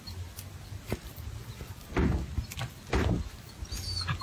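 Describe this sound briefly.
Gouldian finches and canaries feeding at a seed dish: scattered small taps and clicks of beaks picking at seed.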